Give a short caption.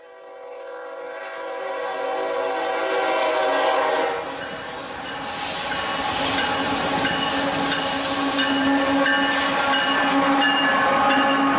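Freight train led by a Norfolk Southern GE ES44AC diesel-electric locomotive in Lehigh Valley heritage paint.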